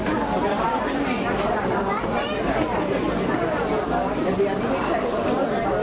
bratislava, market at zilinska street - market atmosphere IV